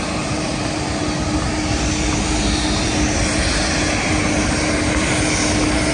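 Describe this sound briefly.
Jet airliner engines running on the airport apron.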